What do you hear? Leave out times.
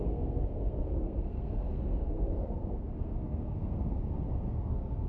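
Airflow buffeting the microphone of a camera mounted on a hang glider in flight.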